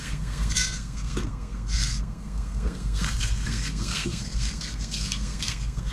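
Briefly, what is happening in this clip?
Soft, irregular rustling and brushing of hands packing stuffed grape-leaf rolls against each other and the side of a stainless steel pot.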